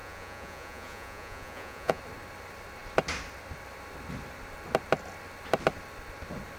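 Steady low hum under a faint hiss, with short sharp clicks scattered through, several of them in quick pairs.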